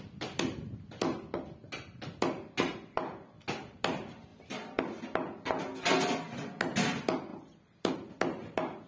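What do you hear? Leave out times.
Meat cleaver chopping goat meat on a wooden log chopping block.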